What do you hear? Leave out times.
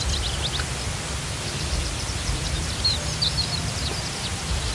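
Open-air field ambience.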